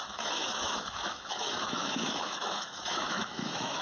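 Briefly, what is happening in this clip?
Wet concrete sloshing and splattering as it is worked into a foundation trench and pile hole, a continuous noisy wash that dips briefly again and again.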